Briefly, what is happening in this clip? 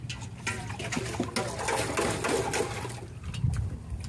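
German Shepherd lapping water from a steel pot.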